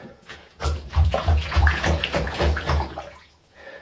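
Water being squeezed out of a wet cat's fur by hand and splashing into a bathtub: a quick run of wet splashes with soft low thumps, starting about a second in and lasting about two seconds.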